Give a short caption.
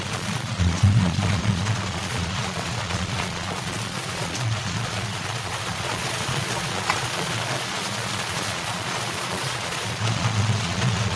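Steady rain falling, with a low rumble swelling up a few times.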